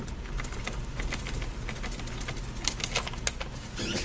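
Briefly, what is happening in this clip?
Baking soda powder being shaken from a folded paper into a glass Ramune bottle: light, irregular ticks and paper rustling.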